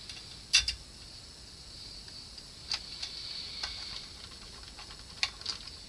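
Scattered sharp clicks and taps as hands handle the metal-can output transistors on an amplifier's heatsinks. The loudest click comes about half a second in, with lighter ones later.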